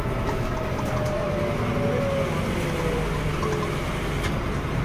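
Scania N320UB city bus running under way, heard from inside the cabin: the low drone of its five-cylinder diesel with the ZF automatic gearbox, and a whine that falls in pitch over the first few seconds. The engine grows louder near the end.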